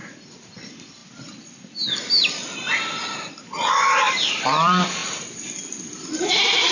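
Domestic white geese calling after a quiet start: thin high squeaks, then a loud honk and a quick, wavering bleat-like call that falls in pitch about four and a half seconds in, with another call near the end.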